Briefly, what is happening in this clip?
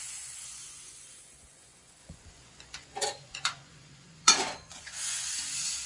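Sugar poured into a stainless steel pan.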